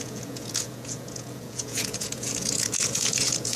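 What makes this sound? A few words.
bandage wrapper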